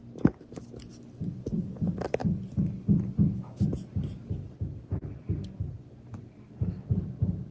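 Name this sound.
knocking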